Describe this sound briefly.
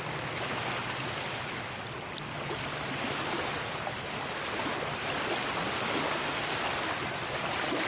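Small lake waves lapping and splashing steadily against the shore.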